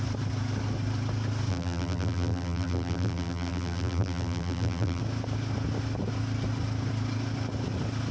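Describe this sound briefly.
Motorcycle engine of a motorized tricycle running at a steady cruise, a constant low hum, with wind and road noise, heard from the passenger's seat of the sidecar.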